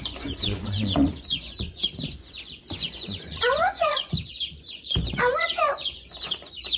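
A box of day-old chicks peeping constantly in chorus: many short, high peeps that each drop in pitch, overlapping without a break.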